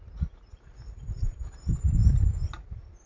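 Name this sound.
shovel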